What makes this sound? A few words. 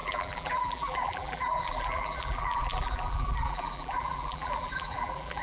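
hound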